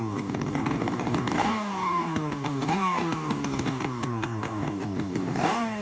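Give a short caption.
Kawasaki 550cc two-stroke engine being revved over and over: about ten sharp throttle blips, each a quick jump in pitch that slides slowly back down as the engine winds off.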